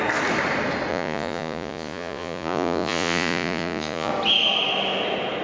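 Floorball play in a large hall: sharp clacks of sticks and the plastic ball, and players calling out, echoing around the hall. A brief high-pitched tone sounds about two-thirds of the way in.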